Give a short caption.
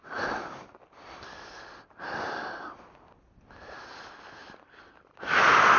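A man breathing hard, close to the microphone.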